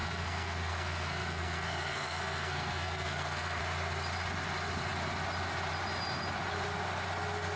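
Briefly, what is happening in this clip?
Heavy diesel earthmoving machinery running, a steady low engine hum under a loud mechanical noise.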